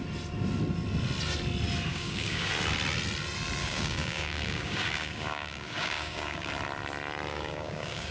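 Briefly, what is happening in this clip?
SAB Goblin 630 electric RC helicopter in 3D aerobatic flight: the motor and rotor whine rises and falls in pitch again and again as it works through the manoeuvres.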